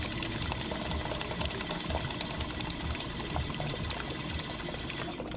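A self-serve drink dispenser pours a stream into a plastic cup, its pump running steadily, then cuts off about five and a half seconds in. A few short knocks follow near the end.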